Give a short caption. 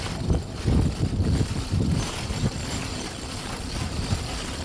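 Wind buffeting the microphone in uneven gusts over a steady rushing noise on an open ship's deck at sea.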